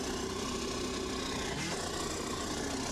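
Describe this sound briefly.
Snowmobile engine running while riding, its pitch climbing and falling as the throttle is worked.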